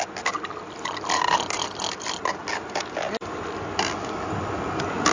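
Armado catfish held out of the water, stridulating: a rapid run of creaking, ratchet-like clicks and rasps. They cut off abruptly about three and a half seconds in.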